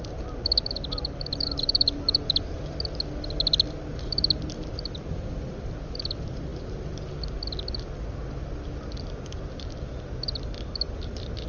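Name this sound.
greenfinch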